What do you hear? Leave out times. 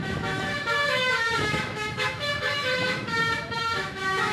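A tour bus's basuri multi-tone telolet horn playing a fast tune of shifting horn notes over engine and traffic rumble.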